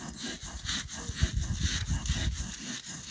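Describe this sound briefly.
Stone roller ground back and forth on a flat stone grinding slab (sil-batta), crushing salt with sesame, garlic and spices.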